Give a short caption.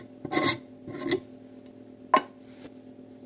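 Glass coffee jars clinking and knocking against each other and the countertop as instant coffee is tipped from one jar into a glass canister, over a steady low hum.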